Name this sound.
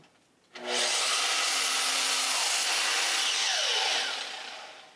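mitre saw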